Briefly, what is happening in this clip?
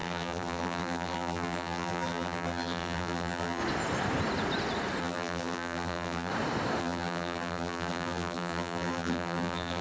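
Standing steam locomotive simmering with a steady hiss of steam.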